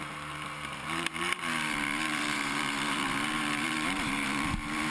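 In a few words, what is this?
dirt bike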